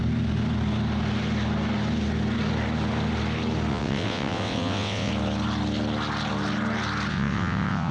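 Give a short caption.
Twin radial piston engines of Douglas Dakotas running at high power as the aircraft roll past one after another on their grass take-off runs, a deep steady propeller drone.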